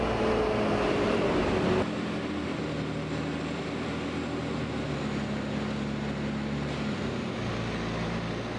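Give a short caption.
Valtra T214 tractor's six-cylinder diesel engine working on a silage clamp, its pitch rising and falling with the load.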